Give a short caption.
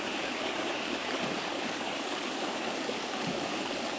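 Small rocky stream running over low cascades and ledges: a steady, even rush of water.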